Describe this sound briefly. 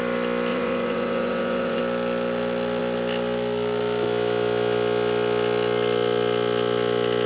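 Breville Barista Express's vibratory pump buzzing steadily while pulling an espresso shot.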